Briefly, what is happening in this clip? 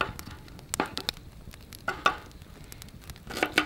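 Folding knife cutting food on a wooden cutting board.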